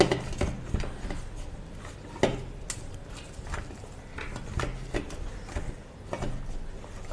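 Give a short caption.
Wheat-flour dough being kneaded by hand in a steel bowl.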